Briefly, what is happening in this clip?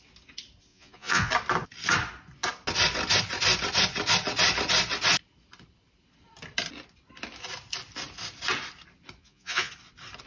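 Kitchen knife chopping against a plastic cutting board, cutting an apple into thin strips.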